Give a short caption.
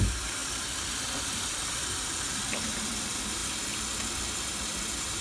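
Kitchen tap running a full stream into a sink of soapy dishwater.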